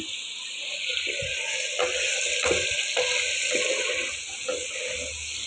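Drumstick pieces and tomatoes sizzling in oil in a pressure cooker pan, stirred with a ladle that scrapes and clicks against the metal side a few times.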